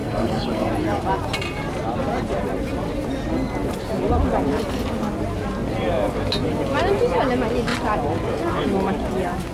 Soundscapes > Urban
Calpe Market 2
market, street